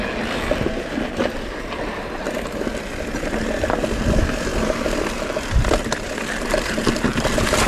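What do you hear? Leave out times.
Mountain bike descending a rough trail: continuous rolling noise of the tyres on dirt and stone, with rattling from the bike and a few heavier knocks over bumps.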